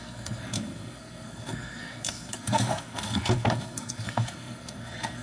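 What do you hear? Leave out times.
Small scattered clicks and taps as a circuit board and its plastic parts are handled and fitted.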